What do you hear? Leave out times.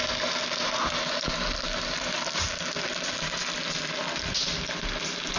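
Salmon fillets frying in butter, olive oil and brown sugar in a frying pan: a steady sizzle with many small crackling pops.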